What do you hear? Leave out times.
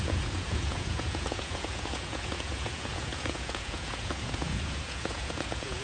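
Steady rain falling, with scattered drops ticking.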